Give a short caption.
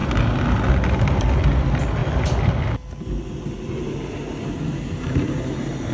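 Model railway locomotive running along the track: the small electric motor's hum and the wheels rattling over the rails.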